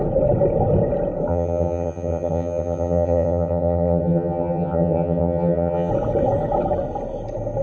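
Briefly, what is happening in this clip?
Scuba diver breathing through a regulator underwater, with the bubbles of each exhalation bubbling up, heard muffled with most of the sound low in pitch.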